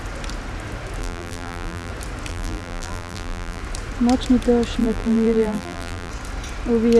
Secret listening to Eurydice, Celje, Slovenia - reading poems with raindrops
reading fragmented poems of my own realities (Petra Kapš)
last few minutes of one hour reading performance Secret listening to Eurydice 13 / Public reading 13 / at the Admission free festival.